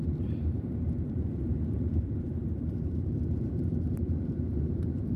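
Jet airliner in flight, heard from inside the passenger cabin: a steady low rumble of engine and air noise.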